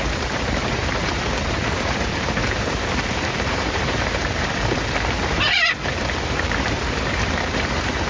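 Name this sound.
rain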